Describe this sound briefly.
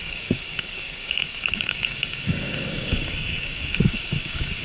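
Muffled underwater knocks and low rumbles picked up through a camera housing as a scuba diver handles a line reel.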